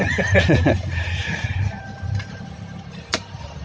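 A man's voice makes a short drawn-out vocal sound that rises and falls in the first second. A low steady hum follows, with a single sharp click a little past three seconds in.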